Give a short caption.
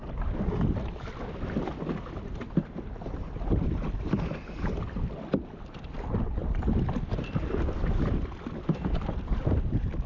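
Kayak paddling: paddle blades dipping and splashing in the water in an irregular run of splashes, with wind buffeting the microphone.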